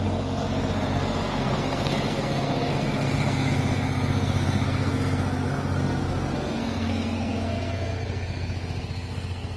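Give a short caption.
Diesel engine of an approaching EMD G22-U diesel-electric locomotive at the head of a freight train.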